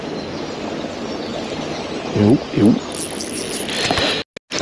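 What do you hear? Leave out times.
Steady outdoor background noise by a pond.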